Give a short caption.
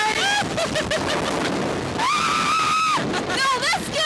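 Two women riders screaming on a reverse-bungee Slingshot ride.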